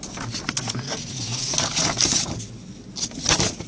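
Printed paper script sheets being handled and flipped through close to a studio microphone: several quick rustles and crinkles, the loudest about three and a half seconds in.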